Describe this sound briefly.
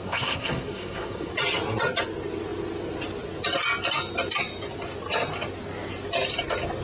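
Metal tools clinking and tapping on the bolts of a clamp around a linear actuator's tube as the bolts are tightened, in irregular clicks, some in quick clusters.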